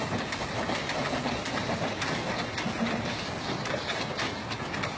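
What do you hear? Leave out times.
Narrow-gauge steam train running past at close range, its wheels clattering over the rails in a continuous stream of sharp strokes.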